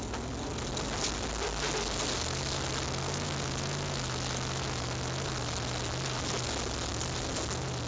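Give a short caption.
Land Rover engine heard from inside the cab as it crawls off-road, the revs rising and falling again and again over rough, muddy ground.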